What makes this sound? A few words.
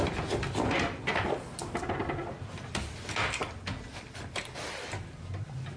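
pet door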